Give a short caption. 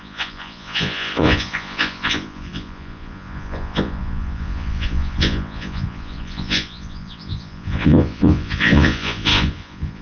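Scattered light clicks, taps and scrapes of hands and a small metal pick tool working a rubber dust seal over the rim of a brake caliper piston.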